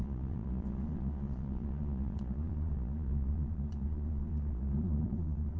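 Cabin sound of a BMW M550d xDrive's quad-turbo 3.0-litre inline-six diesel at a steady cruise: a steady low engine drone mixed with tyre and road noise, with no revving.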